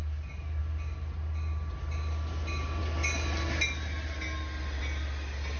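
EMD F59PHI diesel-electric locomotive passing close at speed, with a steady deep engine rumble, followed by the rumble of its passenger cars on the rails.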